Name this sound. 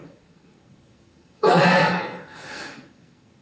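exhalation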